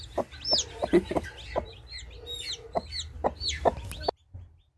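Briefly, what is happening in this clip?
Newly hatched Cheonggye chicks peeping in many short, high calls, with low clucks from the broody hen sitting on the hatching clutch.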